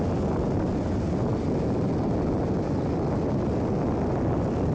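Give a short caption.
Surf washing onto a sandy beach with heavy wind rumble on the microphone.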